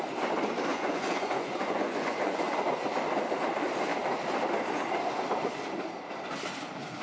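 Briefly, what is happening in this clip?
Express passenger train hauled by a CC 206 diesel-electric locomotive passing at speed.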